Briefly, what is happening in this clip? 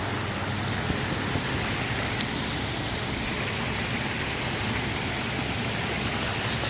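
Steady rushing of river water spilling over a low concrete weir.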